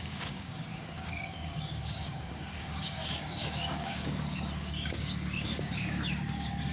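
Many small birds chirping and twittering in quick, overlapping calls, over a steady low hum.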